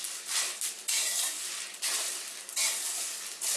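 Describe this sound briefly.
Metal spoon stirring and scraping whole spices around a stainless steel pan as they roast in a little oil on low heat, with the oil sizzling.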